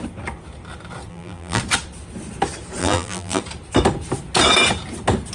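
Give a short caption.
Hard plastic clicking, knocking and rubbing as the shortened telescoping handle of a Milwaukee Packout rolling tool box is worked back into place on the box.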